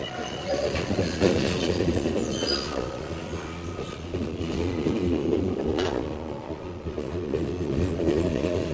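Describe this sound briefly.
Long string of empty freight flatcars rolling past, with a steady rumble of wheels on rail, intermittent wheel squeal and occasional clicks over the rail joints.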